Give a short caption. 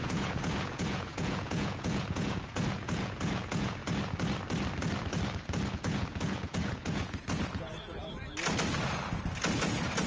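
Automatic gunfire.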